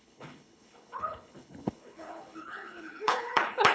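A young child's high-pitched squeals and cries, rising in pitch and getting louder toward the end, with several sharp claps or knocks, the loudest near the end.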